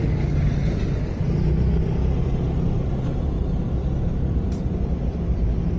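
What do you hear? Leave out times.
Street traffic.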